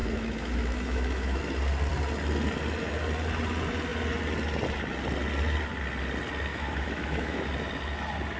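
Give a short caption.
Kubota tractor's diesel engine running.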